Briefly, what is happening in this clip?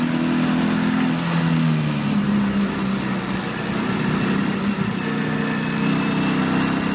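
BMW E46 325ti Compact's 2.5-litre straight-six, heard from inside the cabin, pulling hard with its note climbing under throttle and dropping back in steps at gear changes and on braking, again and again through a lap of a wet track.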